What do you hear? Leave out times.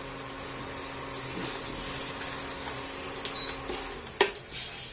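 Tomato chutney with water added bubbling and sizzling in an aluminium kadhai on an induction cooktop while a wooden spatula stirs it, over a steady low hum.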